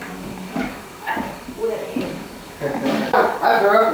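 Indistinct conversational voices in a bare, unfinished room, quieter at first and louder about three seconds in.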